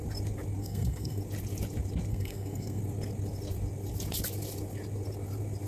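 Pieces of cork bark being broken and handled by hand: scattered faint crackles and clicks, with one louder crackling snap about four seconds in, over a low steady hum.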